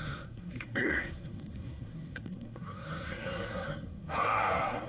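A man breathing loudly between bites: a short sharp breath about a second in, a softer one around three seconds, and a longer, louder breath near the end, with faint mouth clicks from eating.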